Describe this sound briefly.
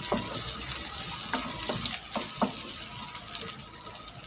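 Sliced onions sizzling in hot oil in a wok, with scattered taps and scrapes of a wooden spatula stirring them.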